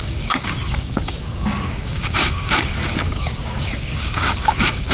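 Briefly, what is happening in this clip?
Kitchen knife cutting and peeling banana stem on a woven bamboo tray: scattered crisp cuts and taps.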